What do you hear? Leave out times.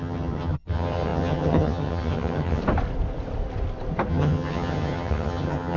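Wind buffeting the microphone and sea water washing against a small fishing boat's hull, under a faint steady hum, with a few short knocks or splashes.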